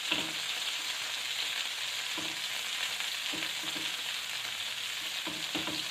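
Minced-mutton kebabs sizzling steadily as they shallow-fry in hot mustard oil, with a few light, irregular knocks and clicks of metal tongs against the pan as the kebabs are turned over.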